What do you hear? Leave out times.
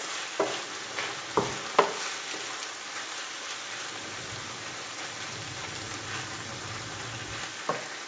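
Vegetables in tomato sauce sizzling in a frying pan, with a few short knocks as a wooden spatula stirs them.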